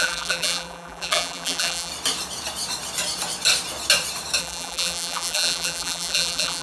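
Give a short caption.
Wire balloon whisk beating a thin egg mixture by hand in a mixing bowl: a swishing stir broken by irregular clicks of the wires against the bowl. The mixture stays runny and frothy and is not thickening.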